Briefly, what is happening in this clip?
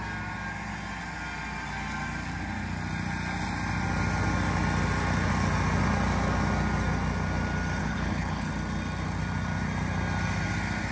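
Altoz TSX561 tracked stand-on mower running steadily with its blades engaged, cutting wet grass. The engine and deck sound rises and falls in loudness several times as the mower moves about.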